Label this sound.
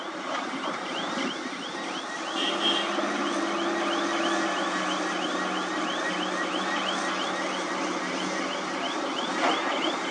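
excavator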